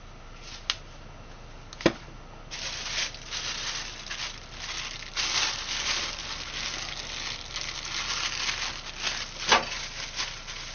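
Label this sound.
crinkling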